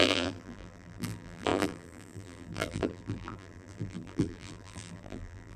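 Footsteps and a door being pushed open, with a wooden screen door swinging and knocking. A short rush of noise right at the start, then scattered knocks and clicks.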